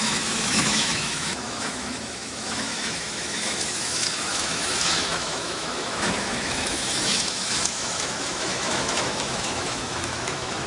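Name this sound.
slot car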